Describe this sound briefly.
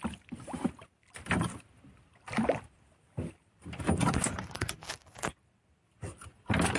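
Handling noises on a small wooden fishing boat: scattered knocks, clicks and rustles as a nylon handline is sorted and let out over the side.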